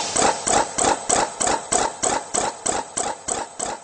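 General MIDI guitar fret-noise patch from an SC-55 soundfont playing a run of short squeaks, about three to four a second, that fade away steadily. The notes are panned to alternate sides to echo back and forth: a ping-pong delay written into the MIDI by hand.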